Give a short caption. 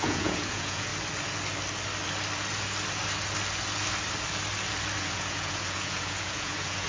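Pork meat and intestines sizzling steadily as they fry in a nonstick pan, stirred with a wooden spatula, with a few short knocks of the spatula against the pan.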